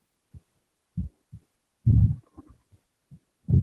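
A series of short, irregular low, muffled thumps, the loudest about two seconds in and another near the end.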